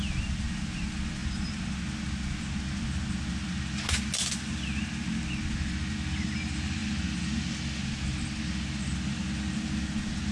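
Golf iron striking the ball on a full swing: a sharp double click about three and a half seconds in, over a steady low hum.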